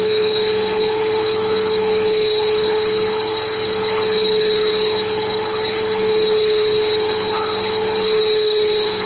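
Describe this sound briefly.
Bissell PowerForce Helix 1240 bagless upright vacuum cleaner running on a rug, a steady motor whine over rushing air.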